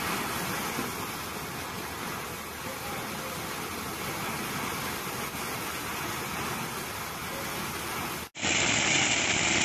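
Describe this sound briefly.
Ground fountain fireworks spraying sparks with a steady rushing hiss.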